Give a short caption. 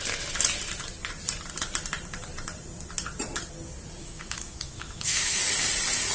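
Ghee tempering of mustard seeds and curry leaves crackling in a small pan, with scattered sharp pops.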